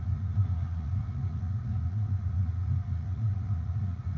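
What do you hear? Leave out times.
Steady low machine hum, even in level, with a deep droning tone and fainter higher tones above it.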